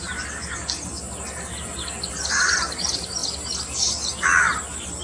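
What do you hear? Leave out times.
Several wild birds calling in a marsh.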